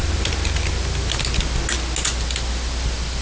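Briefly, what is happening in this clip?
Computer keyboard typing and mouse clicks in short scattered clusters, over a steady low hum.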